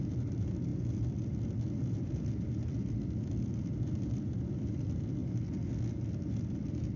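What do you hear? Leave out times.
Boeing 737-900's CFM56-7B turbofan engines at takeoff thrust, heard from inside the cabin over the wing during the takeoff roll and liftoff: a steady, loud, deep rushing noise with a faint high whine above it.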